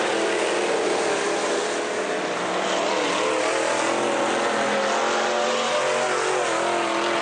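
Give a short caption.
A pack of IMCA Northern SportMod dirt-track race cars running laps together, their engines revving up and easing off in turns as they circle the oval and pass close by.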